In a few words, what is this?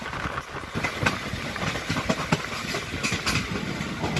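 train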